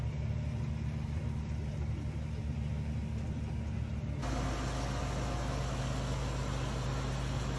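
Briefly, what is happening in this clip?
Diesel engine of a harvest tractor or combine running steadily at a constant speed.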